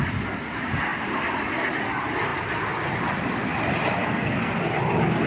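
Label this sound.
jet aircraft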